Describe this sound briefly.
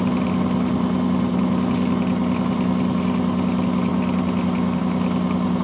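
Light single-engine aircraft's piston engine and propeller, heard from inside the cockpit, running at low power through the landing rollout and taxi.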